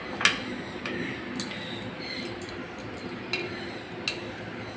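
Light taps and clicks as an eggplant and a kitchen knife are handled on a wooden chopping board: about five sharp ones roughly a second apart, the first the loudest.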